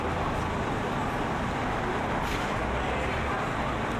Berlin: Vermessungspunkt Friedelstraße / Maybachufer - Klangvermessung Kreuzkölln ::: 07.07.2012 ::: 01:04